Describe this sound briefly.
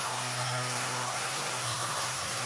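CNC machining center running near-dry (MQL) machining: a steady hiss of air-oil mist from the lubricant nozzle.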